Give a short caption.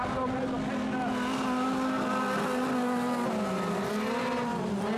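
Several small autocross race cars racing together on a dirt track. Their engines rev up and down in overlapping, continually shifting pitches as the pack accelerates and brakes through the turns.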